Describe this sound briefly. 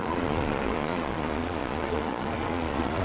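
Steady street traffic noise: the continuous rumble of passing and idling motor vehicles.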